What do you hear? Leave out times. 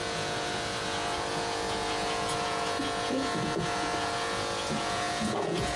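Electric pet hair clipper running steadily during trimming, with a few short knocks.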